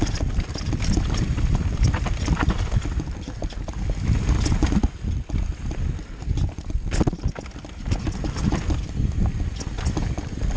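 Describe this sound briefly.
Mountain bike ridden fast down a bumpy dirt singletrack, its frame, chain and components clattering and knocking irregularly over the bumps under a heavy, steady low rumble of wind on the microphone.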